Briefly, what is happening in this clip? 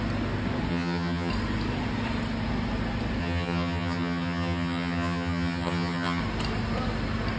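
Busy large-hall ambience: a steady noisy rumble with distant voices.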